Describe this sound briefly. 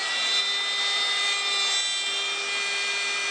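Router running under load as its 7° by 19 mm dovetail cutter cuts tail sockets in a drawer side.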